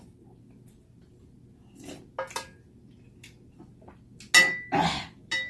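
A metal spoon scraping and clinking inside a thin aluminium pot. There are a few light taps a little over one and a half seconds in, then three louder clinks near the end, two of them with a brief metallic ring.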